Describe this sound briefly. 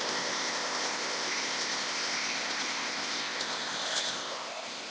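G scale Amtrak model train running on its track.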